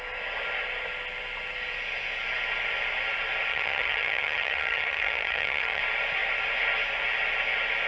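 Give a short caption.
Ham radio transceiver's speaker giving a steady band hiss while the receiver is tuned, with no stations coming through: the band seems dead.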